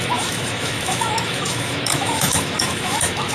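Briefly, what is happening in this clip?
A metal fork tossing sauced noodles in a glass mixing bowl: scattered sharp clicks and taps of the fork against the glass.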